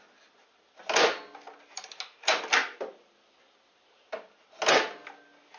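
Microwave oven door being shut and pulled open again and again, its plastic latch hooks clacking against the door interlock in three or four bursts. This is a test of a repaired door latch, shimmed with folded paper, to see whether it catches and holds.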